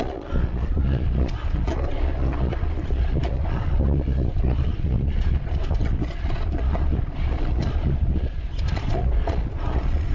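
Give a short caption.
Mountain bike rattling and clattering over a rough, sandy forest trail.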